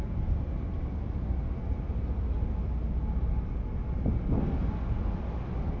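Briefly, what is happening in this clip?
A steady low rumble of outdoor ambience, heavy in the bass and without speech.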